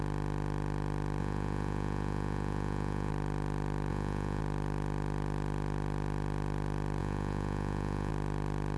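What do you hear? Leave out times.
A loud, steady droning hum made of many even tones, with no breaks or rhythm.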